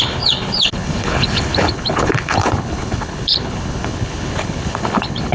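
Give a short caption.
Baby chicks peeping: short, high cheeps that drop in pitch, coming in quick runs of three to six with pauses between. A few soft knocks are heard among them.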